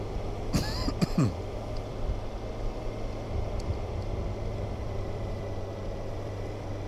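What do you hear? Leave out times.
BMW K1600GTL's inline-six engine running at road speed under heavy wind rush on a helmet-mounted microphone. The engine note swells and shifts a few times as the throttle changes.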